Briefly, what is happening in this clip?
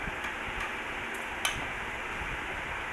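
Table knife spreading sauce on a slice of bread on a ceramic plate.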